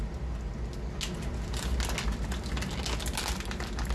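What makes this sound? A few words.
plastic bag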